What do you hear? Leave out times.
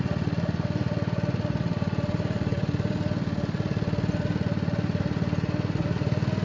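A small motor running steadily with an even hum, with no change in speed.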